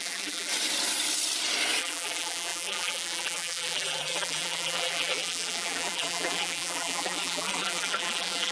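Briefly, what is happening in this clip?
Class 52 diesel-hydraulic locomotive D1010 Western Campaigner pulling away under power with its twin Maybach diesel engines, loud and steady.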